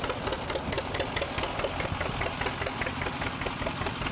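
Tractor engine running with an even, rapid popping exhaust, about five or six pops a second, over a low rumble. The pops fade near the end.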